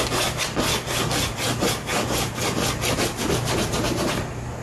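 A stick of white chalk scraping on black poster board in quick back-and-forth strokes, about seven a second, faint, stopping about four seconds in.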